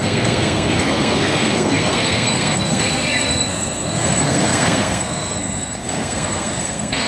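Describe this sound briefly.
Freight train of autorack cars rolling past close by: steel wheels on rail.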